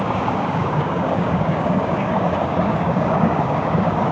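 Mountain stream rushing and splashing over boulders close by, a steady, loud wash of water.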